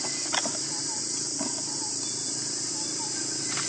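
Steady high-pitched insect chorus of crickets or cicadas, with a few short, sharp clicks at the start and in the first two seconds.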